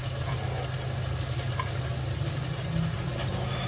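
Steady low hum of a running kitchen appliance, with a couple of faint clicks.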